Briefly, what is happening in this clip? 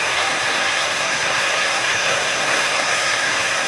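Handheld gas soldering torch burning with a steady hiss, heating a copper pipe joint for soldering.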